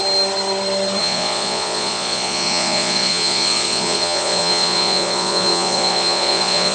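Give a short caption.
Bissell PowerForce Helix upright vacuum running on carpet: a steady motor drone with a constant high whine, its lower hum wavering slightly in pitch as the machine is pushed along.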